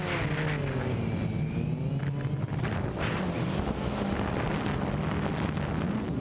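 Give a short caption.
DJI Phantom quadcopter's motors and propellers buzzing loudly in flight, heard from on board the drone.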